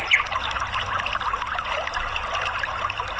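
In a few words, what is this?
thrush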